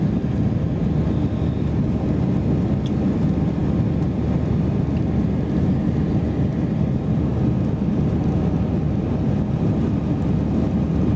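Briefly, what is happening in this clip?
Airliner cabin noise in the climb after takeoff: engines and rushing air heard from inside the cabin as a steady low rumble.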